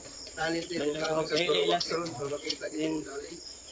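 Insects chirring in one continuous high-pitched band, under a soft voice talking.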